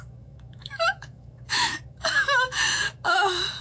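A woman laughing hard: breathless, gasping, high-pitched laughs in several short bursts, growing louder over the last two seconds.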